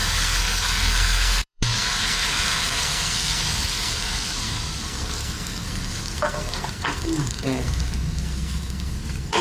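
Pork and vegetables sizzling in a wok, the hiss breaking off briefly about two seconds in and then slowly dying down as water is added to the pan. A few short clinks near the end.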